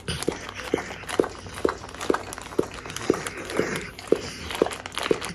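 American Pit Bull Terrier licking peanut butter off a plastic-covered canvas, one tongue stroke after another in a steady rhythm of about two licks a second.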